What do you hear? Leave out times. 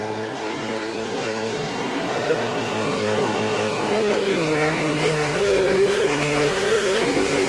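Pickup truck's engine at full throttle, pulling a weight-transfer sled down a dirt pulling track.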